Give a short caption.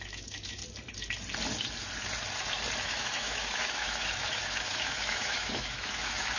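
Wet brinjal (eggplant) pieces, just lifted from salt water, going into hot oil in a kadai.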